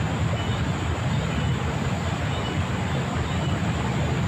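Steady rush of a small ditch's flowing water, with faint short high peeps now and then.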